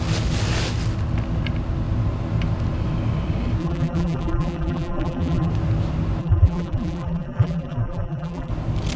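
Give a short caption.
Napa cabbage leaves and plastic being handled by gloved hands, rustling and crinkling, with a few sharp clicks.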